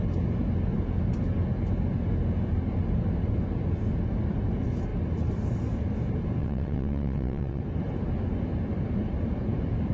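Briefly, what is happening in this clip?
Steady low rumble of a car on the move, road and engine noise, with a few faint high clicks.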